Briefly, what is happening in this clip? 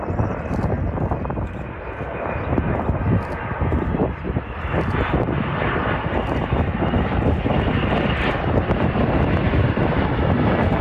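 Boeing 767 jet airliner landing: a steady jet-engine roar that swells as it passes close and touches down, with a deeper, heavier roar after touchdown.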